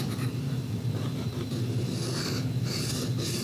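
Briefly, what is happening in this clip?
Pencil scratching on paper in short, soft strokes as it traces along the outline of an axe head, over a faint steady hum.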